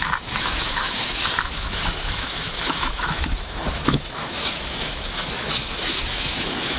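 Thin plastic bag crinkling and rustling as hands open it and handle the ice-fishing rod and tackle packed inside.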